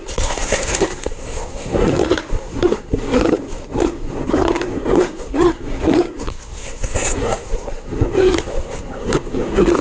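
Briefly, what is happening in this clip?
Fluffy shaved ice being bitten and chewed.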